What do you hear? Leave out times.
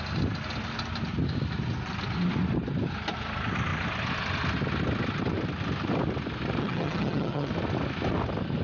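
Massey Ferguson 260 tractor's three-cylinder diesel engine running steadily under working load while pulling a mounted maize planter.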